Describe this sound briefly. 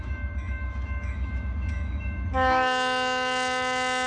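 Diesel freight locomotive's multi-tone air horn sounding the grade-crossing signal: two long blasts, a short one and a final long one.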